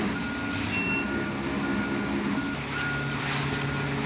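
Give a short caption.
Concrete mixer truck with its engine running and its reversing alarm beeping steadily.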